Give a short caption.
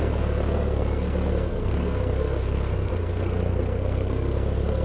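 Deutz-Fahr Agroplus 95 tractor's diesel engine running steadily under way at road speed, loud and close, with a thin whine above the engine note.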